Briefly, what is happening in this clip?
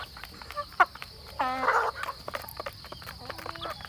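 A flock of chickens and roosters clucking and calling as they feed, with a few louder calls standing out, over a rapid patter of beaks pecking at the feed dishes.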